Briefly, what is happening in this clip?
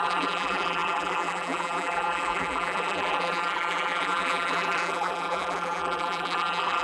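Heat gun blowing steadily on the engine's front cover, heating it so the sealant lets go and the cover comes off; the rushing air shifts a little in tone now and then.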